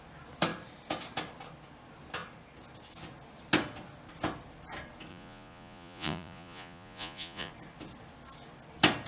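Irregular metallic clicks and knocks of a Phillips screwdriver and screws against the broiler mounting inside a gas oven's enamelled steel cavity, as the broiler screws are taken out. The loudest knock comes near the end.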